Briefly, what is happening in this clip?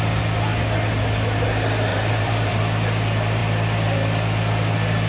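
Mazda MX-5's 1.8-litre four-cylinder engine on a chassis dyno doing a power run.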